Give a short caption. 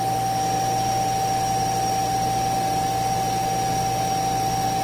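CNC router running, its spindle giving a steady high whine over a low machine hum.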